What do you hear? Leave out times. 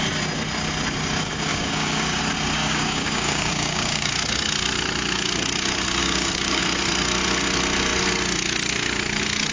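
Small engine of a compact stand-on tracked skid steer loader running steadily while the machine is driven and its bucket worked, the pitch shifting a little now and then.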